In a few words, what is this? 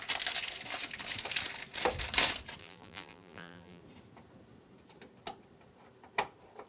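plastic packaging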